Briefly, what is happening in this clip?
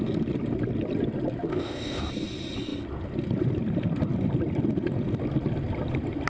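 Scuba diver breathing through a regulator underwater.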